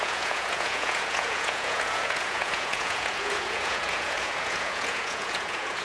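Large audience applauding steadily in response to a joke.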